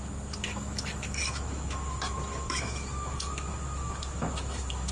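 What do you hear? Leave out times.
Metal spoons and forks clinking and scraping against plates during a meal, a string of irregular sharp clicks.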